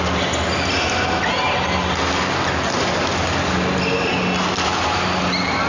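Badminton play on several courts in a large hall: rackets smacking shuttlecocks in scattered sharp hits and shoes squeaking briefly on the court mats, over background voices and a steady low hum.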